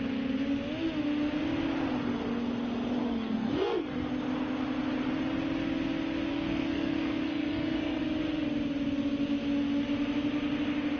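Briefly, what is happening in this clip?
Brushless motors and propellers of a 6-inch FPV quadcopter (2407 1850KV motors on 6S) whining steadily over a hiss of prop wash and wind, heard from the onboard camera. The pitch wavers up and down with throttle.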